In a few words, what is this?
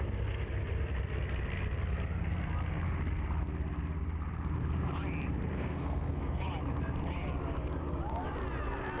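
aircraft engine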